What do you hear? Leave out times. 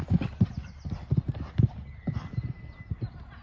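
Hoofbeats of a horse cantering on a sand arena surface.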